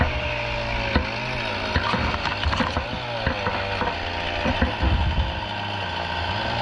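Chainsaw idling steadily, with scattered knocks and thuds as the freshly cut palm trunk rounds are handled.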